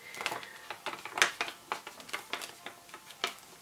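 Stiff clear plastic dashboard sheet in a traveler's notebook crackling and clicking as it is bent and pressed by hand, in a run of short, sharp clicks. The plastic is still quite stiff and will not lie flat.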